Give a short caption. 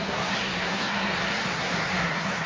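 Beechcraft King Air's twin Pratt & Whitney PT6A turboprop engines running at low power as the aircraft taxis past: propeller drone and turbine whine.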